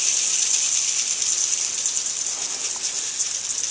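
Salt trickling from a glass shaker into a plastic tub: a steady, high, fine hiss of grains that slowly gets quieter.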